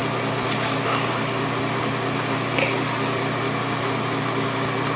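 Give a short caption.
Steady low motor hum of a bathroom exhaust fan, with a few faint taps as a cat paws a toilet-paper roll on its holder.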